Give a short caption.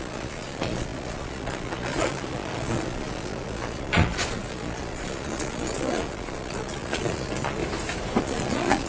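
Courtroom room noise from the microphones at the tables: a steady low rumble and hum, broken by scattered light knocks and paper rustles.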